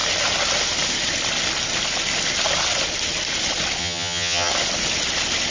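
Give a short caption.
Storm runoff gushing out of a downspout outlet in a hard rain, a steady rushing hiss of spraying water, partly restricted by a hand over the outlet.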